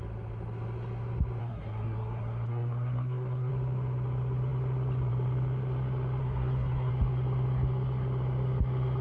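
Diesel engine of a JCB backhoe loader running steadily under load as its front bucket pushes snow along the road. The note rises a little about one and a half seconds in, and a few short knocks come near the end.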